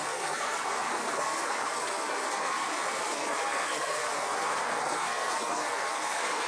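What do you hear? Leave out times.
A Kadıoğlu Nutmec 180E walnut peeling machine running loaded with green walnuts. The nuts churn and rattle against the machine as their green hulls are stripped, a steady dense rush of noise with faint scattered clicks.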